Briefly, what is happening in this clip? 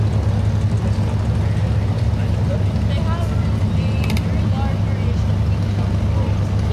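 Republic Seabee amphibian's single pusher piston engine running steadily at low power as it taxis on the water, a loud even low rumble.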